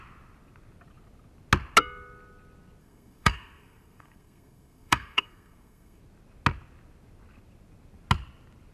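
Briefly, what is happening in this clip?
A 4 lb Dayton-pattern felling axe chopping into a birch trunk.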